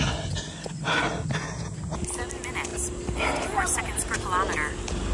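A runner breathing hard and panting, with heavy breaths about once a second, at the end of an all-out sprint.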